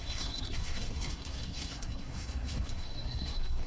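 Trading cards and foil pack wrapper being handled: light crinkles and clicks, with a soft thump about three and a half seconds in.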